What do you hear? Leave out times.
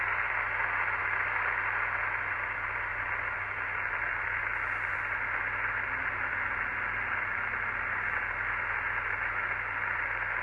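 Kenwood TR-9000 2 m transceiver in SSB receive with no station on the frequency, its speaker giving a steady band-limited hiss. A low steady hum runs underneath.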